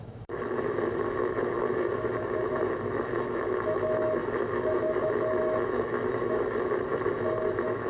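Receiver audio from a homebrew Ugly Weekender 40-metre QRP transceiver, a direct-conversion set. Band noise hiss switches on suddenly about half a second in, and over it a Morse code (CW) signal keys on and off as a steady beat tone.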